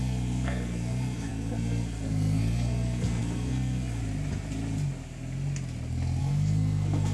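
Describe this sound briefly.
Jeep Wrangler engine pulling at low revs that rise and fall as it tows a non-starting truck over rough trail.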